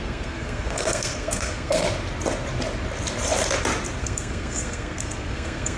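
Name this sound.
dog toy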